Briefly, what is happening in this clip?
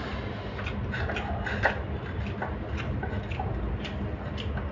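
Eating sounds from a man eating noodles with his fingers.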